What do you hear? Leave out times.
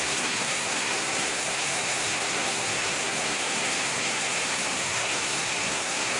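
Water pouring steadily over a low weir, a constant rushing.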